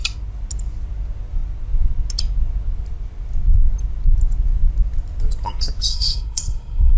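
Computer keyboard keystrokes and mouse clicks while code is typed, a few scattered sharp clicks with a denser run in the second half. They sit over a low steady rumble, with a couple of dull thumps about halfway through that are the loudest sounds.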